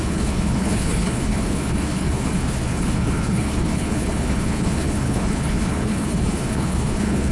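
Truck engine running steadily while driving, with tyre and road noise, heard from inside the cab.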